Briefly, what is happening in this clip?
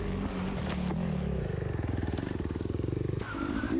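Beta enduro motorcycle engine being ridden hard on a dirt track, its pitch rising and falling constantly with throttle and gear changes.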